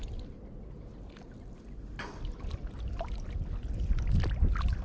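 Splashing and trickling water in a shallow stream, with wind rumbling on the microphone that grows much louder in the last second or so.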